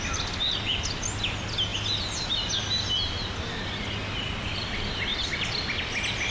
Schönhausen, Elbe, Kolonnenweg - floodplain ambience
ambience at Elbe river floodplain, birds and white noise from leaves in the wind. this was the former border to east germany, all the cart tracks are made for up to 40 tons of weight, for tanks and other military use.
(SD702, Audio Technica BP4025)
Schönhausen (Elbe), Germany, 19 May 2012